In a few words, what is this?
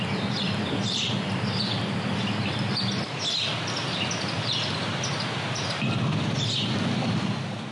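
birds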